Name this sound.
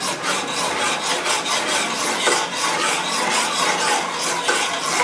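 spoon stirring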